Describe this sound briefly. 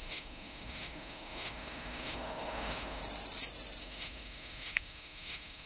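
Large brown cicadas (abura-zemi) singing up close, a continuous high-pitched sizzling buzz.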